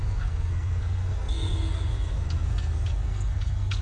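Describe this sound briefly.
Steady low rumble of an idling vehicle engine with street traffic, broken by a few passing horn toots and several sharp metal clicks as a spanner works on the tow van's steel underlift arms.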